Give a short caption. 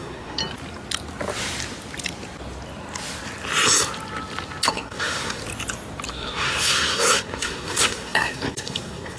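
People chewing and sucking on soft braised chicken heads.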